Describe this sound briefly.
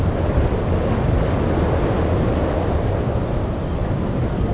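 Steady wind rumble on the microphone over the wash of breaking waves and choppy surf.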